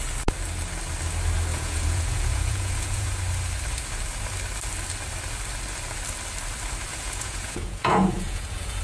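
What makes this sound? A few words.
frying pan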